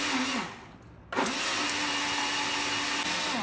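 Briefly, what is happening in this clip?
Personal blender's motor grinding a thick tomato masala paste.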